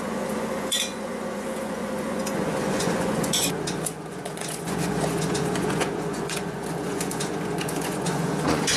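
Metal kitchen tongs clinking against a metal serving tray a few times, over a low steady hum.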